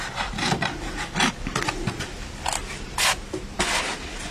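Scissors making a series of short, faint snips through felt, trimming off excess felt.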